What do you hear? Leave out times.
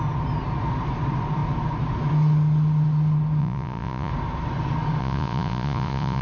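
Steady rushing airflow inside a sailplane's cockpit in gliding flight, with a thin steady tone throughout.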